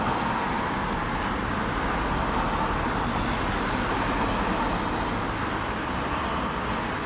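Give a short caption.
Two Boeing CH-47 Chinook tandem-rotor helicopters flying over, a steady deep drone of rotors and engines that stays loud as they pass.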